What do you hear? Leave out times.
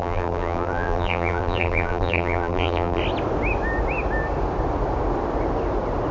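A songbird twittering.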